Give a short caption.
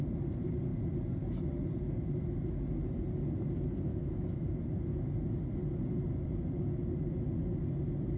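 Steady cabin noise inside a Boeing 737-800 on descent: the rumble of its CFM56-7B turbofan engines and air rushing past the fuselage, with a faint steady high whine above it.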